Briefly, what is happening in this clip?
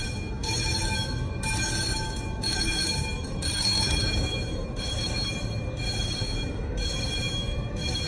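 Building fire alarm sounding. First a steady low horn tone.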